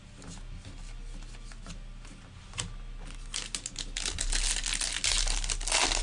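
Foil wrapper of a trading-card pack being torn open and crinkled by hand. A few light clicks come first, then the crinkling and tearing starts about halfway through and is loudest near the end.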